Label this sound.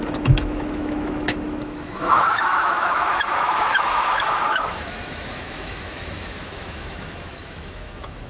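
car horn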